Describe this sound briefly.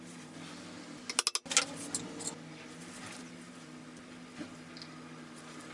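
Metal clinks and knocks as a steel anvil is fitted to its stand and bolted down with a hex key.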